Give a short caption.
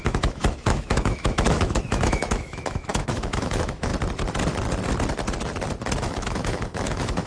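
Fireworks going off: a few whistles falling in pitch.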